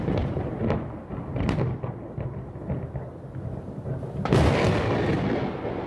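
Thunder rumbling on and off, with a louder, sharper clap about four seconds in that slowly dies away.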